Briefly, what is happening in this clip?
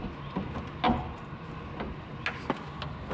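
A handful of short, sharp knocks and scuffs from someone moving through a doorway on a debris-strewn floor.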